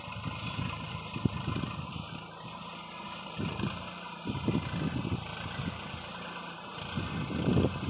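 Diesel engine of a 40 hp Sonalika tractor running under load as it hauls a trailer heaped with sugarcane, getting louder near the end as it comes closer.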